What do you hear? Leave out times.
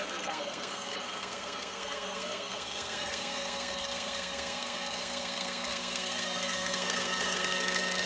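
KitchenAid Heavy Duty stand mixer running, its wire whisk beating egg white in a stainless steel bowl.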